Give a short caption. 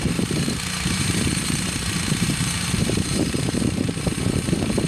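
A small engine running, its sound rising and falling unevenly in quick, rough pulses.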